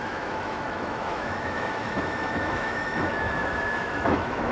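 Three supercharged Mercury Racing 450R V8 outboards running flat out at about 6,400 RPM, mixed with the rush of wind and water of a boat at high speed. A thin steady whine joins about one and a half seconds in and fades a little after four seconds, and there is a thump near the same point.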